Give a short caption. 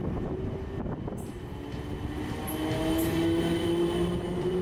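Class 455 electric multiple unit pulling away and accelerating: its traction motors give a whine that rises in pitch in several successive stages over a heavy running rumble.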